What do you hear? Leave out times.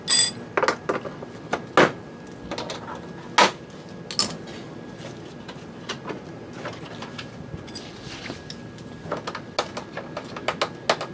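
Irregular small plastic clicks, taps and rattles as the clips and fasteners of a 2014 BMW X3's front wheel-arch liner are worked loose by hand.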